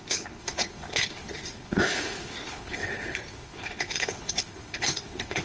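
Irregular sharp metallic clicks and taps of a metal soldering-iron sponge tray and the iron's tip knocking against drill motor wires as the wires are pressed flat, with a brief scrape about one and a half seconds in.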